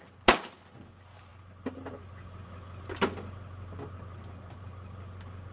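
Gunshots fired from a long gun: one loud sharp shot about half a second in, then two fainter, sharper reports near two and three seconds, over a steady low hum.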